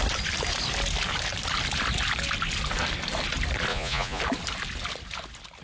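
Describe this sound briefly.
Dogs wading through shallow water among grass and reeds, splashing and sloshing with each step, over a low rumble.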